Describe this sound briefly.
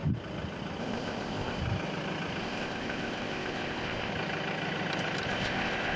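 Car engines idling, heard over several short cuts.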